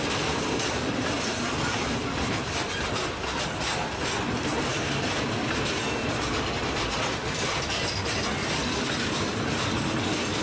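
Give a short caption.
Freight train of covered hopper cars rolling past close by: a loud, steady rumble of steel wheels on rail with rapid clicking as the wheels cross the rail joints.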